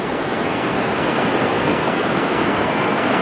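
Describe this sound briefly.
Neelum River whitewater rushing over boulders, a loud, steady roar.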